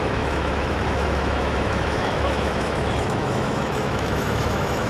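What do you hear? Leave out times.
Diesel engine of a big-rig tractor running with a low, steady rumble as it rolls slowly past, over general traffic noise.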